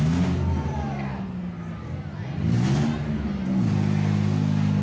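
Demolition-derby minivan engines revving hard as the vans push against each other, the pitch climbing about half a second in and again near three seconds in, then dropping back to a steady run.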